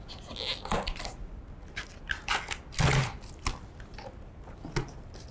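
A cardboard monitor box being pulled open and handled by hand: a series of short tearing and scraping sounds of cardboard, the loudest about three seconds in.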